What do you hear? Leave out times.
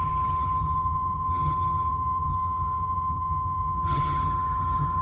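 A person breathing heavily in and out.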